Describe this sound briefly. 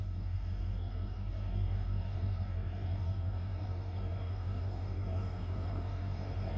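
Indian Railways diesel locomotives pulling a passenger train past at close range.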